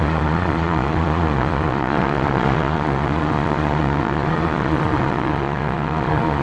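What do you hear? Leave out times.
Diesel engines of Hitachi demolition excavators, a ZX350-3 high-reach machine and a ZX225USR, running steadily under hydraulic work, the engine note shifting a few times as the long boom moves. A few short knocks of debris.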